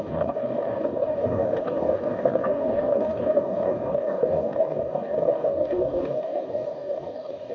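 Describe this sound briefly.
Underwater water noise.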